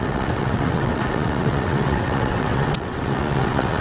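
Inside a car's cabin while driving slowly in traffic: the steady hum of engine and tyre noise, with one brief click about three seconds in.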